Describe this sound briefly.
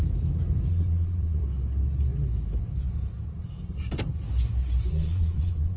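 Low, steady rumble inside a car cabin as the car drives slowly along a snow-covered street.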